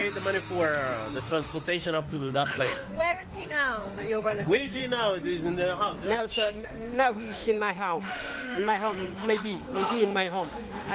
Discret, Sana'a, Yémen - Tanzanian Taxi driver in Sana'a
Tanzanian Taxi driver in Sana'a talk about the situation